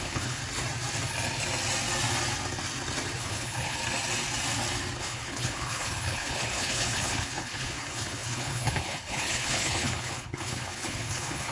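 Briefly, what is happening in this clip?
Simple electromagnetic train (a dry-cell battery with neodymium magnets on its ends) running steadily round inside a bare copper-wire coil, a continuous mechanical running noise that starts abruptly.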